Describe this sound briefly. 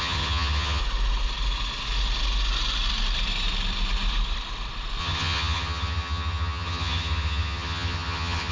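Racing kart engine running continuously at speed, heard from a camera mounted on the kart, with a heavy steady low rumble of wind on the microphone.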